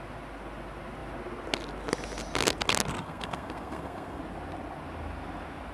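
Pen scratching on paper in a few short strokes about one and a half to two and a half seconds in, over a steady background hum.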